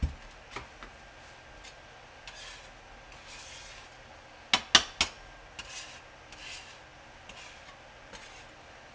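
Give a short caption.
Muller scraping and rubbing dry powder across a glass slab.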